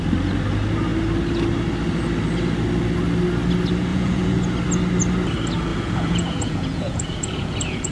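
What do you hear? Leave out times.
Kubota M6040 tractor's four-cylinder diesel engine running steadily under load as it works a wet paddy field. The drone swells and eases a couple of times.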